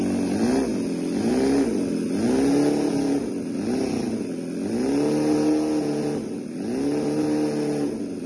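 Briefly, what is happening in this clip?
Enjomor 36cc DOHC inline-four four-stroke model engine running through its 3D-printed metal exhaust and muffler while driving a small DC generator.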